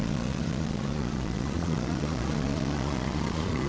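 Motorbike on the move: a steady low rumble of engine, wind and road noise, with no break or change.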